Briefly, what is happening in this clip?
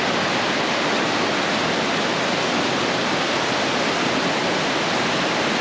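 Steady rush of whitewater pouring over a low river dam's spillway.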